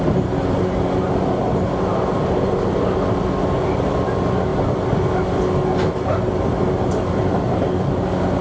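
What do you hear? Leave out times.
Tobu 8000-series electric train running at a steady speed, heard from inside a MoHa 8850 motor car: an even rumble with steady motor hum and whine, and a few faint clicks from the track.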